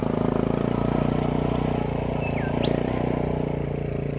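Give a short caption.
Suzuki DR650's single-cylinder four-stroke engine running at low revs, the throttle opened and shut repeatedly as the bike crawls over rough, rocky ground, with a few sharp knocks in between.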